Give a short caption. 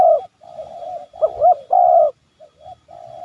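Spotted dove cooing, the 'menekan' pressing call that provokes wild doves to come closer: repeated phrases of throaty coos, some loud and some fainter.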